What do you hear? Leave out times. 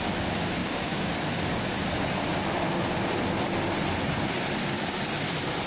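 Automatic roll-over car wash at work: water spray and spinning brushes rushing over a car in a steady noise.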